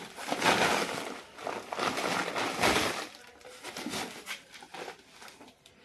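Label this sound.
plastic sack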